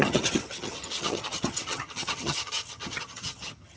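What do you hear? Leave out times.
A puppy panting and scuffling while it plays and rolls on carpet.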